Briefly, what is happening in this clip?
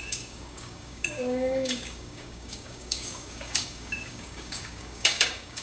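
Fork and knife clinking and scraping on plates during a meal, in scattered short clicks.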